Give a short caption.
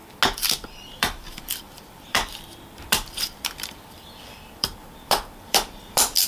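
Hatchet chopping and splitting green plum wood on a chopping block.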